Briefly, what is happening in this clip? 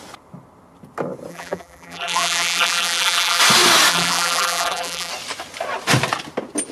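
Handling of a metal fold-down MOLLE panel against the rear door's plastic trim. There are clicks and knocks.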